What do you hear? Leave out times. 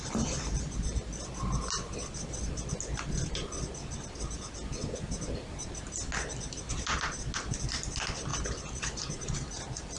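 Paper kaleidocycle being turned through its rotation by hand: irregular paper rustles and sharp little clicks as the folded card segments flex and snap past each other.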